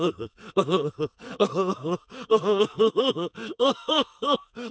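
A rapid string of short vocal sounds, gasping and groaning, each rising and falling in pitch, about four or five a second.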